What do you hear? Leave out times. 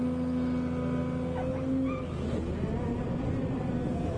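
Volvo EC220E excavator's diesel engine and hydraulics running steadily with a constant pump whine, the pitch sagging briefly now and then as the machine takes load.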